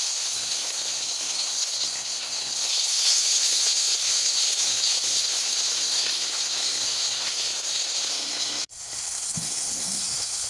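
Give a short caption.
Fish pieces deep-frying in hot oil in a pot.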